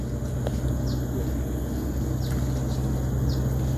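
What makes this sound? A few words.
animal chirps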